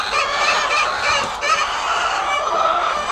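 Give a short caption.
A large flock of white laying hens calling all at once: a steady, dense chorus of many overlapping clucks and calls with no pauses.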